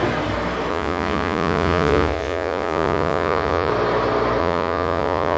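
Midea inverter front-loading washing machine running, its drum motor giving a steady whirring hum as the second wash stage begins after the spin.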